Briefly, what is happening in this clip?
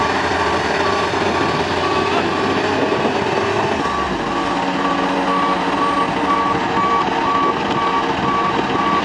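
Heavy excavation machinery working: a diesel engine running steadily while a backup alarm beeps at a steady pace.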